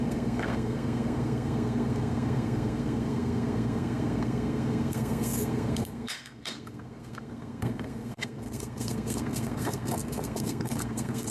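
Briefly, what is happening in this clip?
A metal fork clinking and scraping against a ceramic bowl while mashing chopped hard-boiled egg with mayonnaise, in short bursts of clinks. A steady low hum runs behind, and it drops out sharply a few times.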